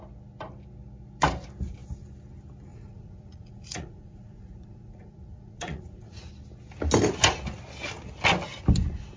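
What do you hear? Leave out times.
Knife cutting and scraping the outer jacket of half-inch LDF4-50A coaxial cable: scattered clicks and short scrapes.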